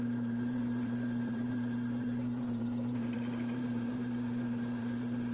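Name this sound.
drill press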